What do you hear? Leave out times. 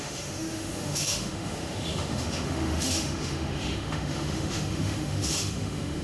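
Diesel engine of a loaded truck towing a trailer, running steadily as it passes and pulls away, with four short hisses over it.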